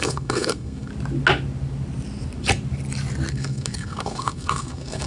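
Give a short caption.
Glossy slime squeezed out of a plastic container and stretched by hand: irregular sticky pops and clicks.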